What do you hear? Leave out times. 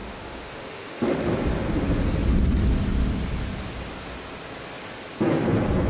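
Thunder rolling over steady rain.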